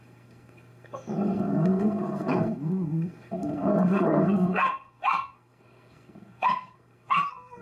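Dogs play-growling while tugging on a plush toy, a golden retriever and a terrier: a low growl of about three seconds, then four short, sharp, high barks about a second apart.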